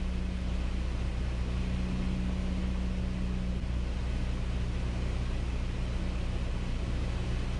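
Piper Cherokee PA-28-180's four-cylinder Lycoming engine and propeller droning steadily at reduced power on final approach, heard from inside the cockpit.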